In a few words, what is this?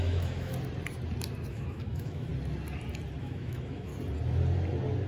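rumble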